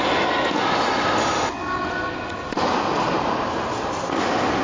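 A tennis ball struck once by a racket, a single sharp crack about two and a half seconds in, over the steady noise of an indoor tennis hall.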